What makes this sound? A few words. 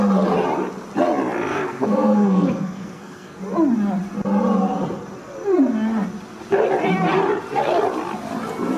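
leopard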